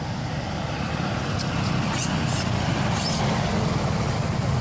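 Low rumble of road traffic, a motor vehicle on the road growing slowly louder, with a few brief high-pitched sounds about halfway through.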